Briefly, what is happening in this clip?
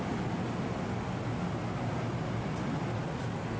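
Train passing close by on the track: a loud, steady rumble of wheels on rail that holds for the whole stretch.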